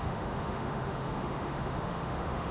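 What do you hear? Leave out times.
Outdoor ambience: a steady low rumble, with an insect chirping faintly at a steady pace and a few short bird calls.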